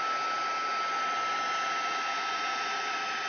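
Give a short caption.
A handheld hot-air blower running steadily, drying wet paper: a constant rush of air with a steady high whine from its motor.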